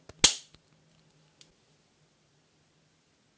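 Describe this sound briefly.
Lipstick cases being opened and handled.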